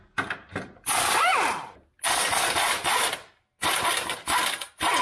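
Pneumatic impact wrench running in four bursts of about a second each, its motor pitch rising and falling on the first, undoing the 17 mm transmission bolts.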